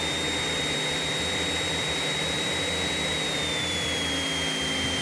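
Cessna 172's engine and propeller heard from inside the cabin while taxiing: a steady drone with a high whine that climbs slightly at the start and drops a little about three and a half seconds in.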